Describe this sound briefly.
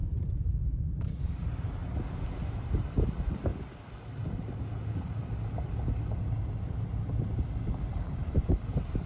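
Car cabin noise while driving on a wet road: a steady low rumble of engine and tyres.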